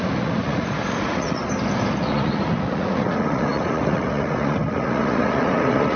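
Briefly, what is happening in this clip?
Heavy diesel engines of a convoy, a Liebherr LTM 1750-9.1 nine-axle mobile crane and heavy-haul tractor units, running under load as they pass.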